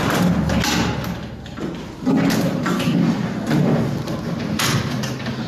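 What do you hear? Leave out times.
Gloved hands working wires in an electrical distribution panel: about six short scraping, rasping sounds as cable ties are pulled tight around the wire bundles.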